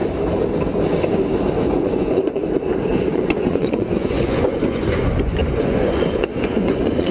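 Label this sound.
steam locomotive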